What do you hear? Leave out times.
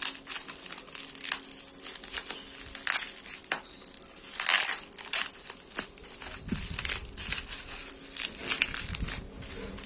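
Plastic bubble-wrap packaging crinkled and pulled open by hand, with irregular sharp crackles and snaps.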